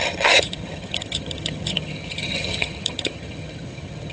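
A single sharp knock about half a second in, followed by a much fainter click near the three-second mark, over low rustling.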